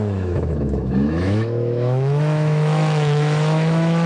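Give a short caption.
Car engine revving, heard from inside the cabin.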